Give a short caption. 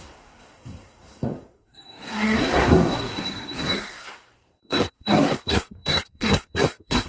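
Cordless drill boring holes through the plastic rim of a Pelican Trek 60 sled.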